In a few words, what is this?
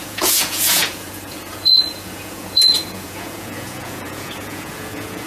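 hob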